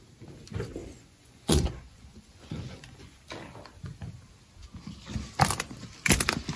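Footsteps and knocks on debris, in irregular sharp clicks and crunches. There is one louder knock about one and a half seconds in, and the impacts come thicker and more regular, at about a walking pace, near the end.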